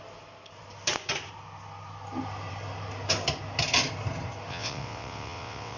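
Glass baking dish handled and slid onto a metal oven rack: a few sharp knocks and clinks, over a steady low hum.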